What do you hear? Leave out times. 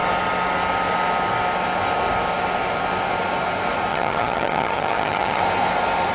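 Hair dryer switched on.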